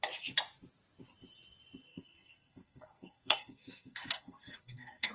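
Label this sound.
spoon on pan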